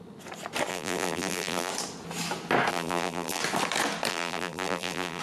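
A foil blind bag being torn open and crinkled, then the clear plastic bags inside rustling: a dense run of crackles that starts about half a second in.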